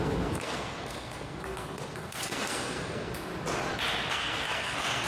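Table tennis ball repeatedly clicking off rubber paddles and the table, sharp knocks at irregular intervals. From about three and a half seconds in, a steady hiss of room noise grows louder under them.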